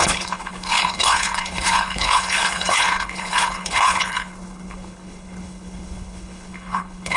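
Raw peanuts rattling and scraping in a dry pan as they are stirred with a wooden spatula while dry-roasting: a run of clattering strokes for about four and a half seconds, a lull, then another stir near the end. A steady low hum runs underneath.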